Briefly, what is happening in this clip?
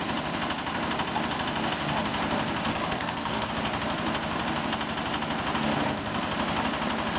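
Small stationary engine running steadily, belt-driving a green forage chopper-grinder whose rotor spins with nothing fed in yet, a dense, even mechanical din.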